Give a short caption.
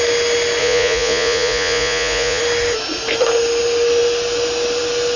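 STIHL SEA 20 battery handheld vacuum running, its motor giving a steady whine at one pitch over a rush of air.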